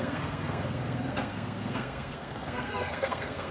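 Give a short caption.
Busy street traffic running steadily.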